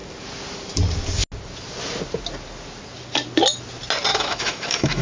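A scatter of light clicks and clinks as the hard plastic body halves of a 1967 Talking Barbie doll and a glass jar are handled.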